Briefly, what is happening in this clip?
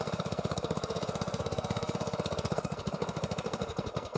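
Tecumseh 3.5 hp, 148 cc single-cylinder push-mower engine with a turbocharger in its exhaust.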